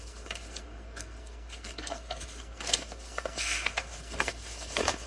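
Paper and plastic rustling as a savings-challenge sheet and binder sleeves are handled, with a few brief crinkles about three seconds in and near the end.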